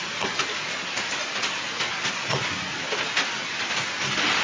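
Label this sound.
rain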